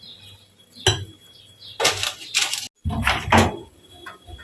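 Kitchen clatter of a metal spoon on a glass mixing bowl and a metal baking tray being handled at the oven: a single click about a second in, then two short spells of rattling and scraping, the second ending in a sharp knock.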